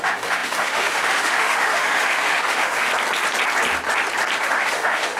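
Audience applauding: loud, dense clapping that begins at once and cuts off suddenly near the end.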